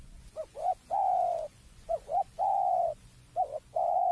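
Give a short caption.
Spotted dove cooing.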